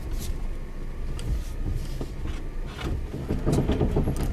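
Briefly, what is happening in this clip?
Suzuki Jimny 4x4 being driven along a rough unsurfaced lane: a steady rumble from the vehicle with many short knocks and rattles as it bumps over the ground.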